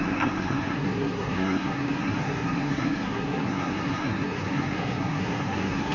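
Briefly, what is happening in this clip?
JCB 3DX backhoe loader's diesel engine running steadily under load as the backhoe digs and swings a bucket of soil.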